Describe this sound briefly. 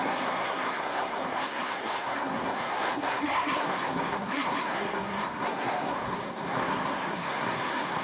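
Garden hose spray nozzle spraying a steady stream of water onto a car's hood and front panels, rinsing off wash-and-wax suds: an even, continuous hiss of spray and splashing water.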